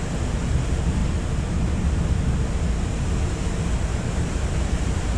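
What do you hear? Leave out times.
A ferry under way at sea: a steady rush of wind and sea over a low rumble from the ship, with a faint steady hum.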